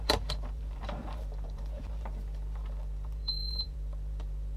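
A multimeter continuity beeper sounds one short, high, steady beep about three and a half seconds in, the sign that the test probes have found a connection. There is a light click just after the start, over a steady low hum.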